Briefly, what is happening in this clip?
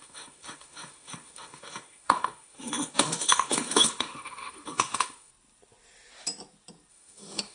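Metal-on-metal handling: a quick run of light clicks as the nut and bearing on a steel shaft are worked.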